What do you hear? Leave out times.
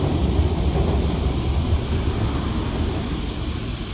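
Electric commuter trains crossing a railway bridge: a steady rumble with wheel clatter over the rail joints.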